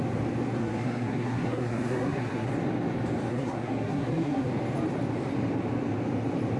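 Open-front refrigerated display chiller running with a steady, even hum of its fans and refrigeration unit.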